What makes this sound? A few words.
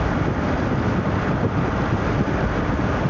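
car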